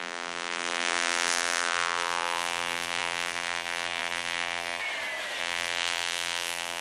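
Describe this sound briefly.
Electric locomotive-hauled Intercity train passing at speed.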